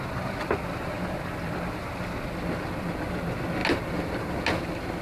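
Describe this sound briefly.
A MacGregor 26-X's outboard motor running steadily at low speed, its throttle no longer answering the lever.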